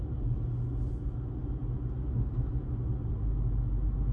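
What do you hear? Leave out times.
Car driving along a road: steady low rumble of tyre and engine noise.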